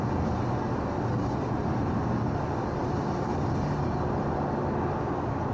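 Steady road noise inside a car cruising on a highway: tyre and wind rush over a low, even engine hum.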